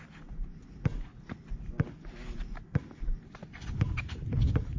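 A basketball dribbled on a hard court, one bounce about every second, with quicker scattered knocks and shuffling joining in near the end.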